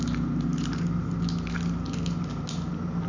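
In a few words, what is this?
candy wrapper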